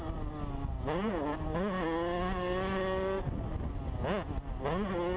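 Motocross bike engine at race pace, its pitch climbing and dropping with throttle and gear changes, with quick sharp rev swoops about a second in and again between three and a half and four and a half seconds in.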